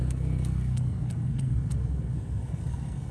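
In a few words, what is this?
lighter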